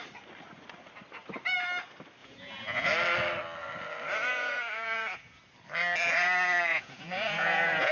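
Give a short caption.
Sheep and goats bleating: a run of quavering bleats, several overlapping in a chorus, with short pauses between.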